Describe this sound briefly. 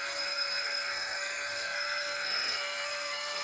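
Flextail Mark II battery-powered air pump running steadily with a high whine and a low hum, inflating a Sea to Summit Ether Light XT Extreme sleeping mat. The mat is still filling and has not reached pressure.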